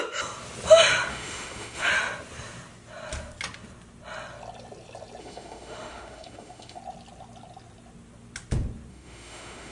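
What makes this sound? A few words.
gasping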